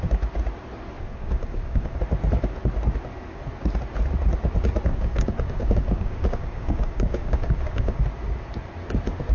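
Typing on a computer keyboard: a run of irregular key clicks over a steady low rumble.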